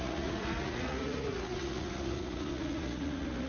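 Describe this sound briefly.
Ski-Doo MXZ Blizzard snowmobile engine running under way, its pitch climbing and falling several times as the throttle is opened and eased, over a steady rush of track and wind noise.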